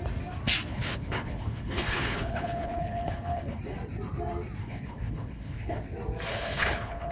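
Wax crayon rubbing across paper in short back-and-forth strokes, with louder scratchy strokes about two seconds in and again near the end.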